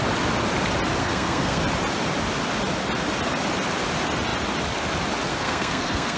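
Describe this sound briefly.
Atlantic Ocean surf breaking and washing in around jetty rocks.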